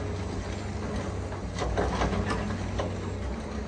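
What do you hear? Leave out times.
Cat excavator's diesel engine running steadily while its MDE Scorpion S1600 grab handles broken concrete, with a few sharp clunks of concrete.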